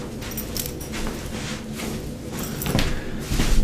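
A jacket being taken off: soft fabric rustling and handling noises in irregular strokes, a little louder about three seconds in.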